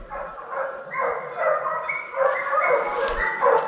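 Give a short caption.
A pack of hunting dogs baying together on a wild boar drive, several voices overlapping.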